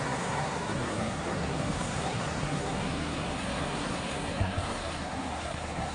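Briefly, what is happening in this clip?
City street traffic.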